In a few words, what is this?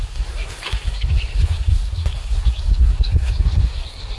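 bird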